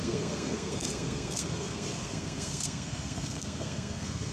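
Steady low rumbling background noise, with four or five short, sharp crackles like dry leaves being disturbed.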